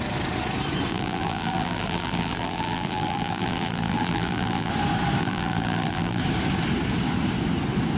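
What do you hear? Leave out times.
Go-kart engines running on a track, a steady small-engine drone whose pitch wavers up and down as the karts speed up, slow and pass.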